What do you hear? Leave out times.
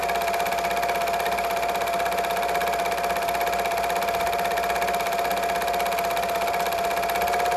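Steady whir of a small motor: one constant mid-pitched whine over even hiss.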